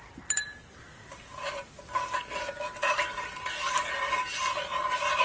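Sugar being stirred into liquid in a pot: a utensil swishes and scrapes against the pot with a faint ringing, starting about two seconds in.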